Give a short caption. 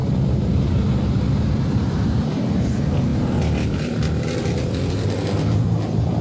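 Engines and exhausts of a slow procession of cars, many of them Mazda rotary-engined, rumbling past at low revs in a steady, unbroken mass.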